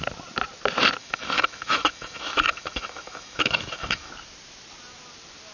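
A run of irregular clicks and knocks, some with a short ringing, for about five seconds, then they stop and only faint background hiss remains.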